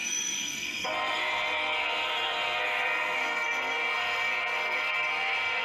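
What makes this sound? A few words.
train horn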